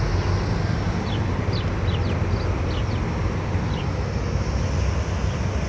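Steady low rumble of a river passenger boat's engines and propeller wash as it churns the water moving off from the landing stage. A bird gives a run of short high chirps from about a second and a half to three and a half seconds in.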